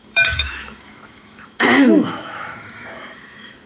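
A short clink and knock near the start, then, about two seconds in, a person clearing their throat hard with a falling pitch. The throat clearing is against the burn of the spicy Cajun seafood in the throat.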